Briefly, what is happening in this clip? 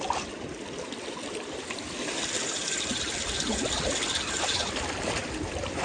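Sea water lapping and sloshing against concrete breakwater blocks, an irregular wash of water noise.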